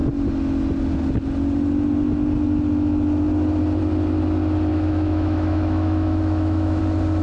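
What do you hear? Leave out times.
Bass boat's outboard motor throttling up.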